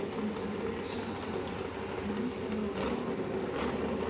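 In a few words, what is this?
truck engine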